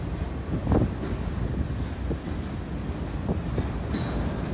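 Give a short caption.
CSX freight train cars rolling past close by on street-running track: a steady low rumble of wheels on rail.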